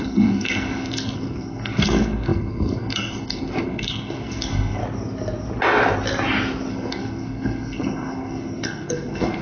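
Eating and drinking sounds: chewing with scattered small clicks and clinks, one sharper, louder click a little past the middle, while a glass mug of drink is sipped from.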